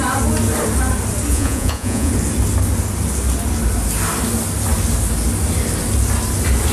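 Food sizzling on a Korean barbecue tabletop grill, a steady frying hiss over a low hum.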